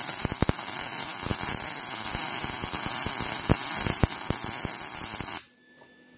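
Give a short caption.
MIG welding arc from a Lincoln 180 HD MIG welder with 75/25 argon-CO2 gas, running a continuous bead on a steel rail.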